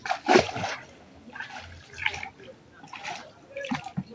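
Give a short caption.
Canoe paddle strokes in floodwater: irregular splashes and water sloshing as the paddle dips and pulls.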